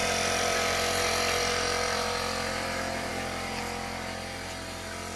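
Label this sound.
air compressor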